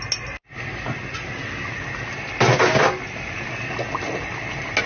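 Chili and spice paste frying in hot oil in a pan, a steady sizzle with spattering. About two and a half seconds in comes a brief loud clatter of the metal pan lid coming off.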